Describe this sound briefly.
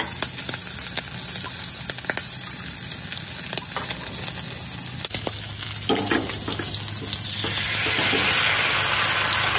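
Pork belly and shrimp sizzling in hot oil in a skillet.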